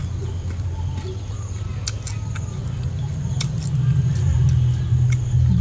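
Eating deep-fried tarantula: scattered sharp crisp clicks and crackles as the spider's legs are snapped off and crunched. Under it runs a low steady hum that grows louder about halfway through, with a faint steady high tone.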